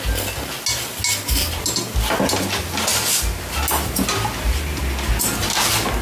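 Irregular light metallic clicks and clinks, about eight in all, from a brass lamp body and solder wire being handled during torch soldering, over a faint low hum.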